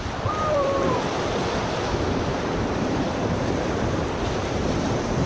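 Whitewater rapids rushing and churning around an inflatable raft, with wind buffeting the microphone. A short falling call cuts through about half a second in.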